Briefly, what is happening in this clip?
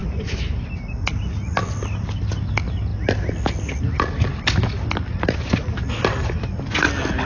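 Pickleball paddles hitting a plastic pickleball back and forth in a long rally.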